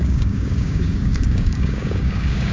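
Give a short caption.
Tabby stray cat purring steadily while being scratched under the chin and cheeks, a contented purr.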